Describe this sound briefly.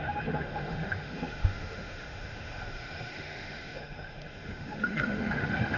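Scuba diver breathing underwater through a regulator.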